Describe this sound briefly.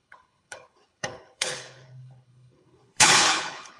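Hand-squeezed chrome wood staple gun, the 3-in-1 upholstery type, being worked and fired into a strip of wood: a series of small metallic clicks as the handle is squeezed.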